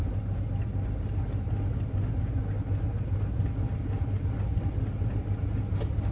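Engine of a wooden river cargo boat running steadily under way, a loud, even low drone.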